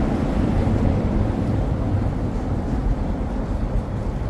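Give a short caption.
Outdoor downtown city ambience: a steady, fluctuating low rumble of traffic.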